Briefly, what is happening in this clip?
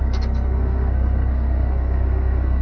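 Homemade cylinder machine's power unit running with a steady low hum.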